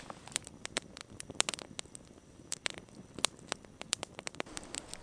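Small wood campfire of twigs and sticks, just catching, crackling with scattered, irregular sharp pops, a few of them louder.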